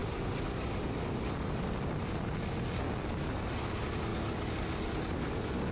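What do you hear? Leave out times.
Onboard sound of a Sodi gasoline rental kart lapping a track: its small petrol engine runs hard, its note rising and falling through the corners and straights, under a dense, steady rush of noise.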